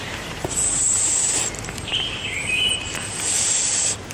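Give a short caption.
Cats eating dry kibble from a plastic tub: scattered small crunching clicks, with two short bursts of hissy rustling and a few brief high chirps.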